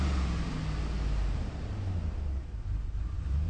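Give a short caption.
2000 Chevy Tahoe's 5.3-litre LS V8 running and revving up and dropping back several times.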